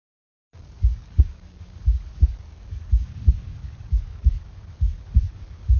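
Human heartbeat sounds: a steady lub-dub about once a second, each beat a pair of low thuds (the first and second heart sounds, made as the heart's valves close), starting just under a second in over a faint low hum.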